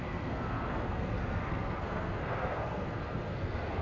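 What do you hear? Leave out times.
Jet airliner's engines rumbling as it passes, with a faint whine that slowly falls in pitch.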